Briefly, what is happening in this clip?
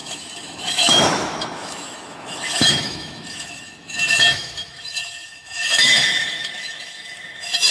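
Hand soil compaction rammer (the 10 lb, 18 in drop rammer of ASTM D1883) falling inside its metal guide tube onto soil in a steel CBR mould.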